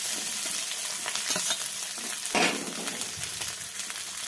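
Shredded cabbage sizzling as it fries in a little oil in a steel pan, with the scraping and clicking of a steel spoon stirring it. One louder knock about two and a half seconds in.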